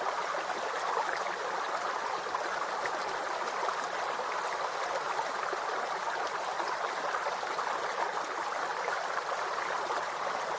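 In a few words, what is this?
running water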